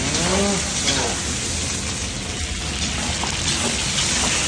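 Meat and onion rings frying in hot oil in a kazan, a steady sizzle as they are stirred.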